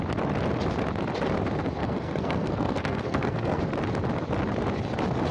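Wind buffeting the microphone over the steady running noise of a passenger train moving at speed, heard from its open doorway.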